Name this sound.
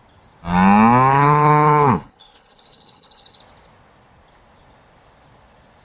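buffalo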